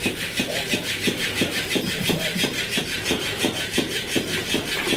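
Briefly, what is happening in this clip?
Electric flopping-fish cat toy running on carpet.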